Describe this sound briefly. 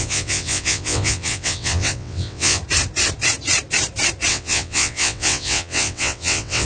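Aerosol can of clear lacquer spraying onto a painted scooter panel.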